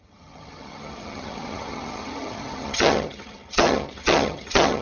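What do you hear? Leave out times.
MG34 machine gun (7.92 mm Mauser) firing on its tripod.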